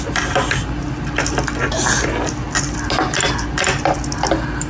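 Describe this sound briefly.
A metal spoon tapping and clinking on a wooden tabletop and a bowl in scattered light clicks.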